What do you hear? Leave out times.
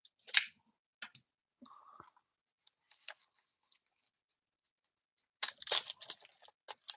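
Foil-wrapped trading card pack crinkling and tearing as it is opened by hand, in short bursts.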